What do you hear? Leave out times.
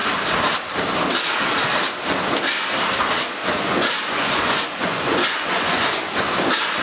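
Automatic wire-mesh welding machine running: its row of welding heads fires in a rapid series of sharp clacks as the cross wires are welded.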